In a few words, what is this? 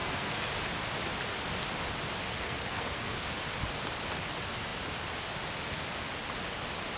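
creek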